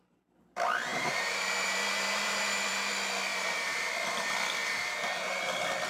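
Electric hand mixer switched on about half a second in, its motor whine rising quickly and then running steadily with a low hum. The beaters are mixing eggs into creamed shortening and sugar.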